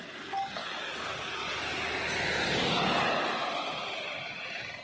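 A road vehicle passing by, its engine and tyre noise swelling to a peak about two and a half seconds in and then fading away.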